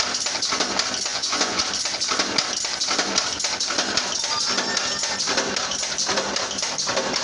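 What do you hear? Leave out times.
Power press running a progressive die, stamping steel strip in a fast, steady run of repeated strokes.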